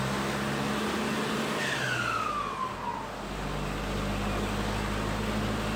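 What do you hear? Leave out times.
Cummins 4BT turbo-diesel pulling the truck, with its Holset HX30W turbo whistling, a whistle made loud by 'pente' grooving work on the turbo.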